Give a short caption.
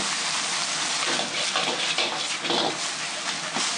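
Fried rice sizzling in a wok over a gas flame while a metal ladle stirs and presses it, scraping and knocking against the wok many times.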